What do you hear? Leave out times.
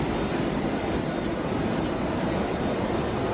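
Steady loud rumble and hiss of airport ramp noise heard from the jet bridge, with a faint high whine from aircraft or ground equipment running outside. There are a few footsteps on the jet bridge floor.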